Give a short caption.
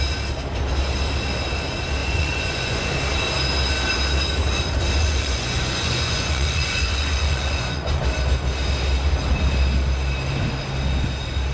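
Autorack freight cars rolling past: a steady rumble of steel wheels on the rails.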